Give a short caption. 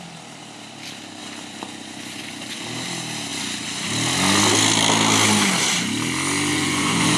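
Kymco 150 cc quad's engine revving up and down as the ATV is ridden off-road.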